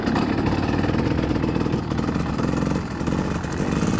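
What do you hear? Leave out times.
Off-road vehicle engine running under changing throttle as it is ridden.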